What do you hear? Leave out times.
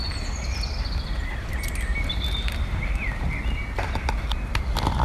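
Small birds chirping and singing on and off over a steady low rumble.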